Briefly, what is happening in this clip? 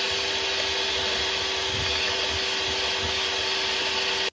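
Electric hand mixer running steadily, its beaters whisking batter in a bowl.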